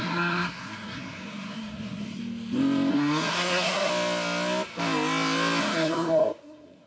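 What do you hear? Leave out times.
Rally car engines revving hard on a gravel stage, several cars in turn, pitch climbing and dropping with each gear change. In the last part a car slides through loose gravel, its engine at high revs over a loud hiss of spraying stones.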